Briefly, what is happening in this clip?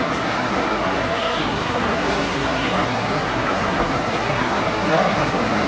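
Steady street ambience of heavy road traffic, buses and cars, mixed with indistinct voices of many people.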